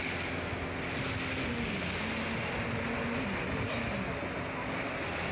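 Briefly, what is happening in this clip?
Diesel engine of the concrete pumping equipment running steadily under load, its hum dipping briefly in pitch now and then, over a constant rushing noise.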